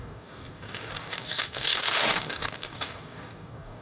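The foil wrapper of a Bowman Chrome U football jumbo trading-card pack torn open and crinkled, a rustling tear that builds about a second in, is loudest around the middle and fades out about three seconds in.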